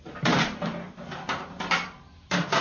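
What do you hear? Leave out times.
Quarter-inch drive ratchet with a 7/16 socket loosening the bolts that hold the blower motor to the blower housing.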